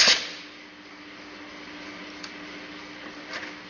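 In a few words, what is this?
jig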